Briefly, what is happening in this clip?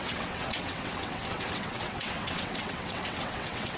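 Heavy rain pouring onto stone paving and puddled ground, a dense steady patter of splashing drops.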